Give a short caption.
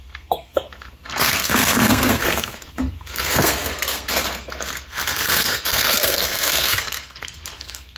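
Plastic wrap and a zip-top plastic bag crinkling in irregular bursts as a small pumpkin figurine is unwrapped and handled.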